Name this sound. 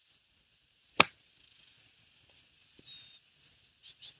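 golf club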